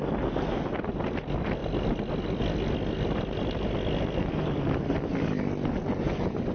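Wind rushing over the microphone together with engine and road noise from a moving vehicle travelling along a road. A faint engine hum rises out of the rush about four and a half seconds in.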